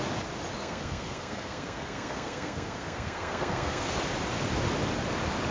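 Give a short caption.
Sea waves washing in, a rushing noise that swells and ebbs several times.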